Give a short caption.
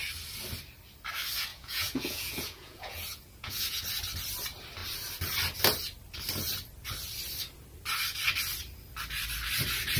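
Willow charcoal scratching across a large sheet of cartridge paper in many quick, separate strokes.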